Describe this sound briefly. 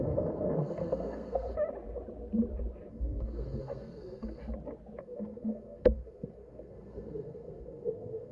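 Scuba diver breathing through a regulator underwater.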